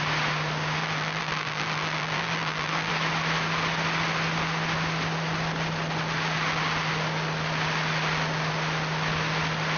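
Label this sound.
vehicle engine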